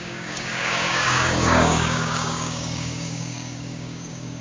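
A passing engine, growing louder for about two seconds and then fading away.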